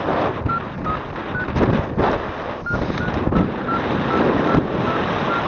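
Wind rushing over the microphone as a paraglider is winch-towed up into the air, with a paragliding variometer's short high beeps from about half a second in, repeating faster later and stepping slightly up and down in pitch, signalling a climb.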